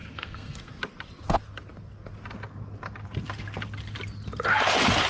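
Water splashing and slapping around a fishing kayak while a hooked snakehead is fought at the side, with one sharp knock about one and a half seconds in. A much louder burst of splashing starts about four and a half seconds in.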